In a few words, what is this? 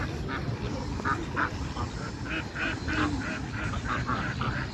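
duck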